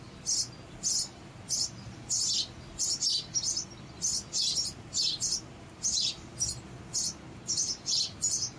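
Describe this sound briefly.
Sparrow chicks chirping from a nest box.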